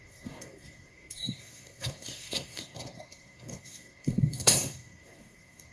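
Large tailor's shears snipping through sheets of pattern paper, with crisp paper crackling and small clicks of the blades. About four and a half seconds in comes a single sharp knock on the table, the loudest sound.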